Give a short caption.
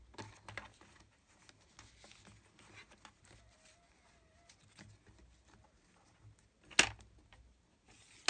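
Paper being handled and shifted on a craft table.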